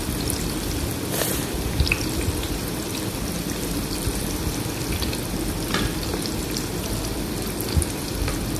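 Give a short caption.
Marinated, gram-flour-coated fish pieces sizzling steadily in oil heated to medium-high, with scattered sharp pops and crackles.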